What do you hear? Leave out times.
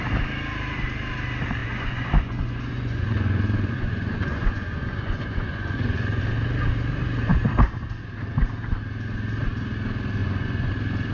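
Suzuki KingQuad 750 ATV's single-cylinder engine running under way on a dirt trail, swelling and easing with the throttle, with frequent sharp knocks and rattles as the machine jolts over the ground.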